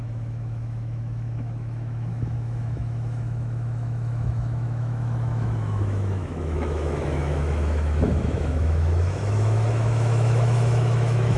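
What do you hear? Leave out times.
John Deere 544K wheel loader's diesel engine running steadily.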